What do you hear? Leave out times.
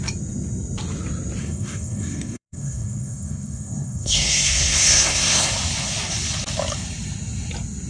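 Small wood fire crackling under an iron kadai, with a steady cricket chorus behind.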